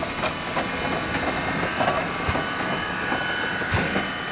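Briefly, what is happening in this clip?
Sierra Railway No. 2 steam locomotive running along the track, its steam hissing steadily, with scattered clicks and knocks from the wheels on the rails. It grows gradually louder.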